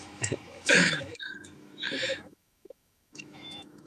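A man's short, non-speech vocal sounds, a throat clear and breathy noises, in a few brief bursts.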